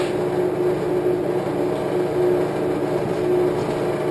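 Steady electrical hum with a faint higher buzz from a car amplifier test rig driving a 40 Hz test tone into a dummy load, with the signal at the edge of clipping.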